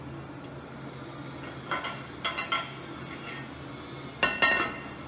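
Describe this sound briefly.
TIG welding arc buzzing steadily on an aluminium intercooler pipe, from a Lincoln Square Wave TIG 175 welder.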